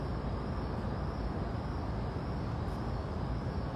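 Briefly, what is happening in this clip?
Steady low rumble of outdoor city background noise with no voices, unchanging throughout, with a faint click or two.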